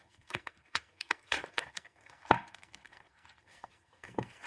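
Crinkling and scraping of a white packaging insert as a boxed RC speed controller and its wires are worked out of it by hand: a run of sharp crackles and rustles, the loudest a crack about two and a half seconds in.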